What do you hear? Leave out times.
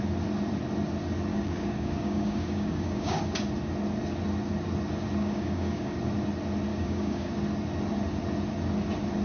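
Steady mechanical hum of industrial laundry machinery running, with several constant low tones. A few sharp clicks stand out over it.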